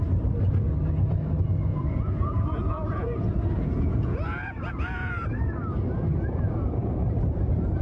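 Expedition Everest roller coaster train rolling along its track with a steady low rumble and wind on the microphone. Voices call out briefly about four to five seconds in.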